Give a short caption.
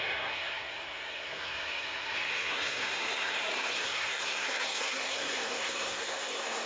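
Boeing 737 jet engines on final approach, growing steadily louder as the airliner closes in and passes near.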